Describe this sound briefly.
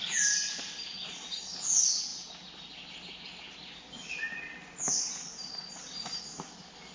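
Several small songbirds singing: repeated high notes that fall in pitch and quick trills, over a faint steady hiss.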